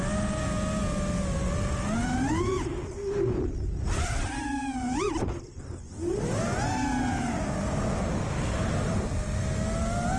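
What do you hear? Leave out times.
FPV quadcopter's electric motors whining, the pitch rising and falling constantly with the throttle.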